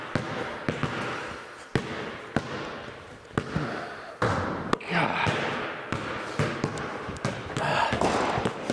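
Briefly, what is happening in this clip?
Basketballs being dribbled on a concrete floor and shot at the hoop.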